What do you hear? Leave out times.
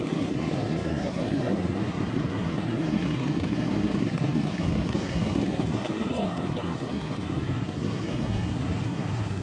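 Motorcycle engines running steadily: a continuous low engine drone that holds an even level throughout.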